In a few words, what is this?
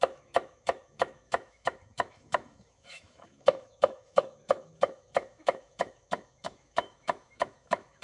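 knife chopping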